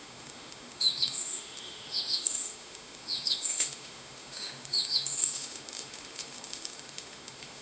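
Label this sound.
bird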